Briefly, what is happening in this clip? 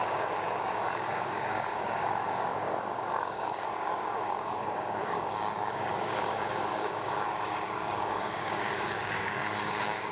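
Light helicopter hovering: steady engine and rotor noise with a thin high whine running through it.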